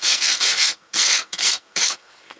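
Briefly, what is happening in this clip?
Rust being scrubbed off the iron frame of a book press with a hand tool, the rust loosened by electrolysis and coming away easily.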